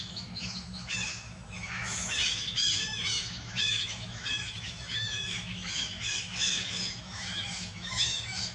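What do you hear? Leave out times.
Young macaques squealing.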